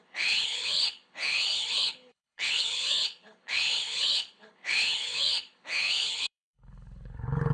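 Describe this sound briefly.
Animal calls: eight short, wavering calls repeated at an even pace.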